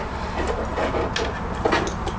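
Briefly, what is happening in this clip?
Scattered small clicks and light knocks of hands working plastic wire connectors and wiring at a diesel heater, over a low steady hum.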